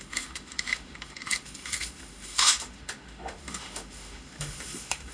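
Dry cat kibble pellets rattling out of a plastic bottle onto a desk mat, and a cat crunching them: a scatter of small clicks and crunches, with a louder burst about two and a half seconds in.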